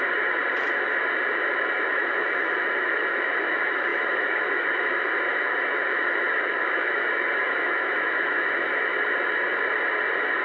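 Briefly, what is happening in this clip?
Uniden Bearcat 980SSB CB radio giving a steady static hiss through its speaker, open on channel 19 AM with no station talking.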